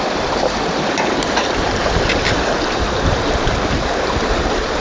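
River current rushing steadily, with a few faint clicks about one and two seconds in.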